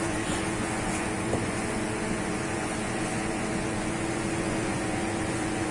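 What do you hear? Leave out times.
Steady machine hum with a few fixed tones, from bakery equipment running.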